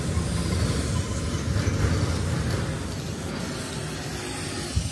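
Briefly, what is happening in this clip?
Aerosol spray can hissing as it sprays dye onto carpet floor mats, in long strokes.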